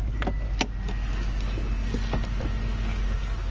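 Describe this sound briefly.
Car engine running, heard from inside the cabin as a steady low rumble, with a few light clicks and knocks.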